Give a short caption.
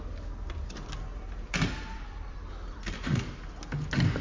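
An old screen door being handled and pulled open.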